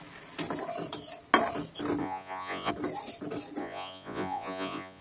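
A metal spoon stirring and scraping milk boiled down for malai kulfi in a metal pan, with sharp clinks against the pan. The stirring starts about half a second in.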